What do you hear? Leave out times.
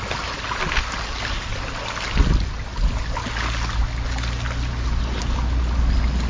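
River water lapping and trickling around a bamboo raft.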